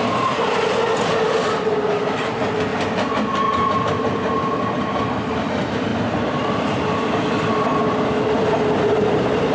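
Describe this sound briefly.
CSX intermodal freight train passing.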